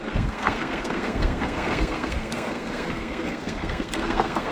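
Wind buffeting the camera microphone as an electric mountain bike rolls down a dirt trail, with tyre rumble and scattered rattles and clicks from the bike over the rough ground.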